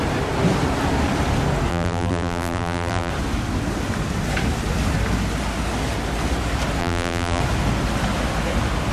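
Steady waterside ambience of boat traffic on a canal: motorboat and water-bus engines running, water washing, and people's voices in the background.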